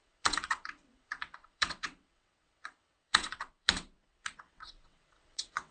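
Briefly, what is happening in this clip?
Computer keyboard typing in short, irregular bursts of keystrokes with brief pauses between them.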